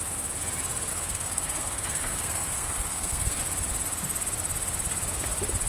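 Crickets chirping in a steady, high-pitched trill, with a faint low rumble beneath.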